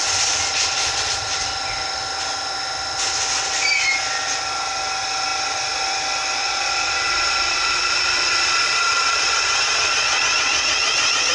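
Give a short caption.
Thameslink Class 700 electric multiple unit pulling away along the platform.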